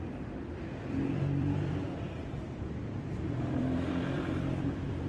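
City street traffic: car engines passing, swelling once about a second in and again past the middle.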